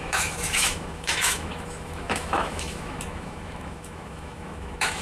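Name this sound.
spoon on plate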